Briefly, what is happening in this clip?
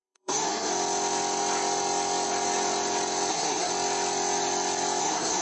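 Lada Niva manual gearbox running with its top cover off, gears turning in oil.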